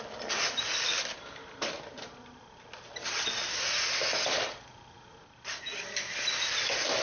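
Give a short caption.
Lego Technic toy trucks climbing over a Lego Technic racer: hard plastic pieces clicking, knocking and clattering against each other.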